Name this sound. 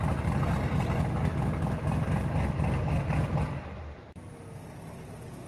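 car engine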